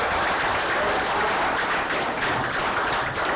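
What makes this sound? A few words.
applause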